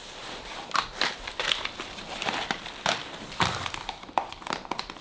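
Freeze-dried meal pouch crinkling and rustling as it is handled, in many short, irregular crackles.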